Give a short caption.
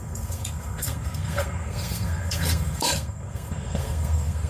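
Scattered metal clinks and knocks of hand tools working on a rotted exhaust pipe.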